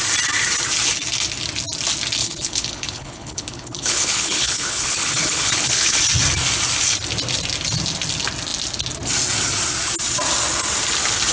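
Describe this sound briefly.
A pressurised jet of cleaning liquid from a handheld spray wand hissing and splashing into the open rear differential housing, with the run-off pouring down.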